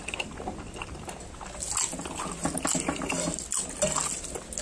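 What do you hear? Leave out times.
Close-up chewing and mouth sounds of a person eating pork curry with rice, with irregular wet smacks and clicks.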